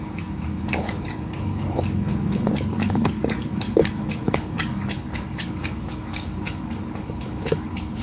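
Cat eating wet food from a bowl: a run of small, quick chewing and mouth clicks, with one much louder sharp click about three and a half seconds in.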